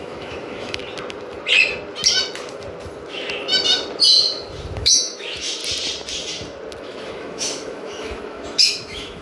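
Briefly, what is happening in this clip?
Pet zebra finches calling: short nasal chirps in scattered bursts, some in quick pairs, over a faint steady hum.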